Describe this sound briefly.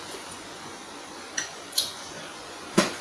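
Metal spoon and fork clinking against a soup bowl and a rice plate while eating.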